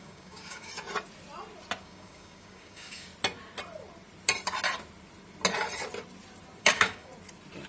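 Metal spoon stirring beef chunks and vegetables in a nonstick frying pan, with irregular clinks and scrapes against the pan that come thicker and louder in the second half. A low steady hum runs underneath.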